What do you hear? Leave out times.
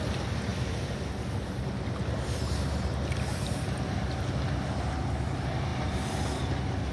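Seawater lapping and splashing around a camera held at the surface by a swimmer.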